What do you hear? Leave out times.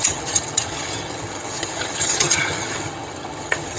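Gloved hands handling adhesive tape around a plastic endotracheal tube: faint rustling and crinkling with scattered sharp clicks and ticks, a few of them louder.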